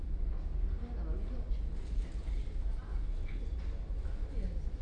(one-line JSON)
{"date": "2008-03-07 07:42:00", "description": "Brussels, Midi Station, homeless conversation", "latitude": "50.84", "longitude": "4.34", "altitude": "28", "timezone": "Europe/Brussels"}